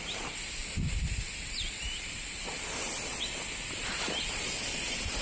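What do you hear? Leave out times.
Field ambience: insects droning steadily at a high pitch.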